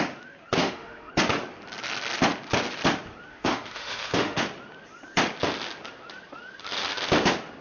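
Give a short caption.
Fireworks going off at close range.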